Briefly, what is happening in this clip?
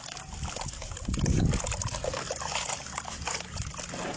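Soft red dirt clumps crumbled by hand into a basin of water: wet crumbling, plops and sloshing of muddy water.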